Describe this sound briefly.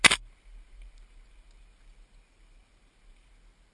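Low, steady rumble of a mountain bike rolling over a dirt trail, picked up by a chest-mounted camera.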